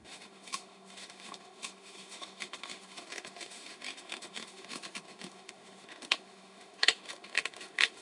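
Scissors cutting through corrugated cardboard: a series of short snips, the loudest few in the last couple of seconds.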